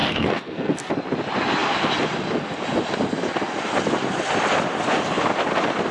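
Jet airliner engines: a deep, noisy rumble that cuts off abruptly about half a second in, followed by a steadier, thinner jet noise with more hiss from an airliner on approach with its landing gear down.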